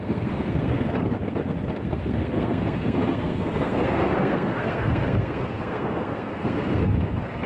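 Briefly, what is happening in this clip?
Wind buffeting the microphone of a moving vehicle, over steady engine and road noise, with heavier low gusts several times.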